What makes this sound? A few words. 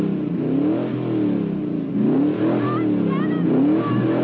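car engine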